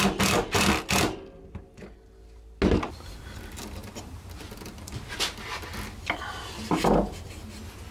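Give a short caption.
Cordless drill driving a 3½-inch stainless steel screw down through a wooden decoy head into the body.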